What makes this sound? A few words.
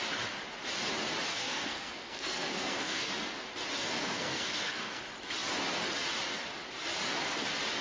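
ornithopter wings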